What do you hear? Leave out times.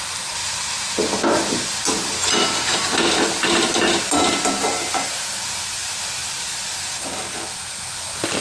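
Medu vadas sizzling in hot oil in a kadhai, the sizzle slowly dying down with the gas switched off.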